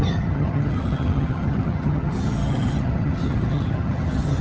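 Steady engine and road rumble heard from inside a city bus, with three short hisses in the second half.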